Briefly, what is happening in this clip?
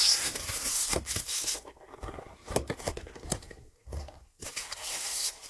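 A black cardboard box being opened and a styrofoam packing block slid out of it.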